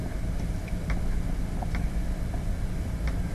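A steady low hum of room and recording noise, with about five faint, scattered clicks over the four seconds.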